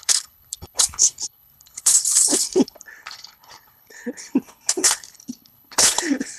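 Clattering, snapping and clicking of a smashed portable DVD player's cracked plastic casing, circuit board and disc drive as they are picked up off concrete and pulled apart, in a series of scattered sharp cracks.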